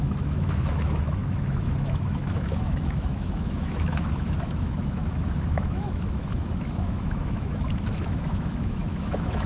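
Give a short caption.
Steady rush of turbulent river water below a dam, with wind buffeting the microphone as a continuous low rumble.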